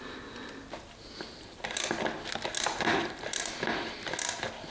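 Hands working hoses and cables around a motorcycle's carburettor bank. From about two seconds in there is a run of short rustling, scraping handling noises.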